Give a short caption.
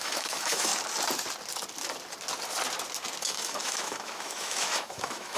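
Classroom handling noise.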